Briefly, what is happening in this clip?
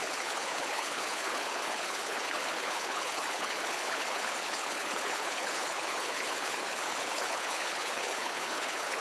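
Mountain river rushing: a steady, even rush of flowing water with no breaks or changes.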